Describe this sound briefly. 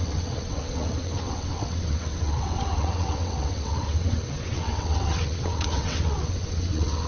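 Insects trilling.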